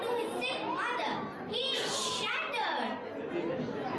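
Children's voices speaking and calling out in high pitch.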